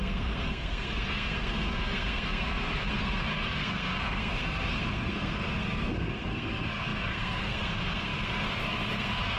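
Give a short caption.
Boeing 777-300ER's GE90 jet engines running steadily as the airliner taxis.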